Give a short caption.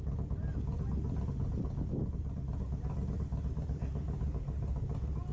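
A steady low rumble, with faint talking voices now and then.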